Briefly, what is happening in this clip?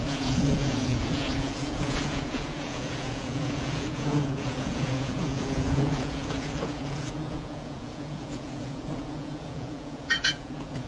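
Buzzing of a large swarm of wild honeybees stirred up around their exposed comb, a steady low drone.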